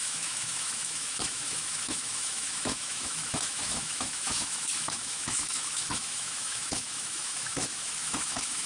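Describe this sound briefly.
Spring water trickling steadily down a mossy rock face.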